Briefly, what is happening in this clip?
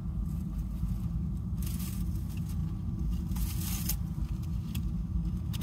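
Shredded newspaper bedding rustling and crinkling in a few brief bursts as a torpid hamster shifts in it, over a low steady rumble.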